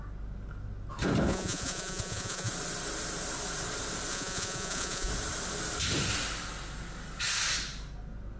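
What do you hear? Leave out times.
Steady low electrical hum of a stationary electric train.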